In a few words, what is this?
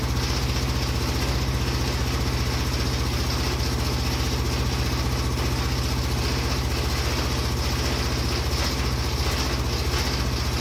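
engine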